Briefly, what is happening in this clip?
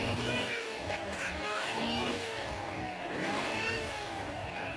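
Hitachi (HiKOKI) electric hand planer cutting hardwood in quick repeated strokes.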